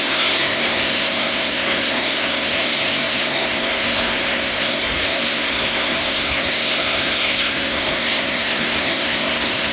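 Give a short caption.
Kärcher 395 pressure washer running steadily: the motor and pump hum under the hiss of the high-pressure water jet spraying onto stone patio slabs.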